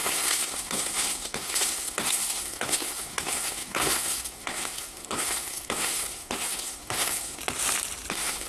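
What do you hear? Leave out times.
Repeated sharp chopping strikes into a rotten log, breaking the decayed wood open.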